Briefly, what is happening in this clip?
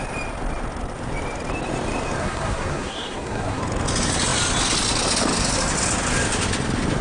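Motorcycle riding through city traffic: steady engine and road noise with wind rushing over the on-board microphone.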